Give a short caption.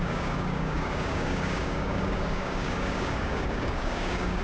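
Boat's outboard motor running at trolling speed, with wind on the microphone and water rushing along the hull.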